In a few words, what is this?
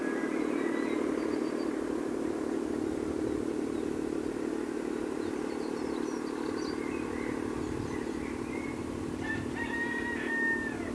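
diesel locomotive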